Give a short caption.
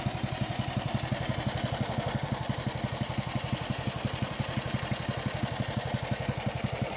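1938 NSU 501 OSL's single-cylinder OHV engine, first heard approaching and growing louder.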